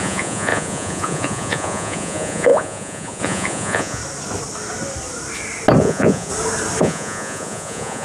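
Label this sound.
crow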